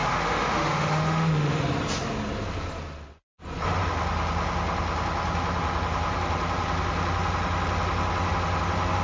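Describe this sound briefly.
Truck engine running, revving up and down now and then.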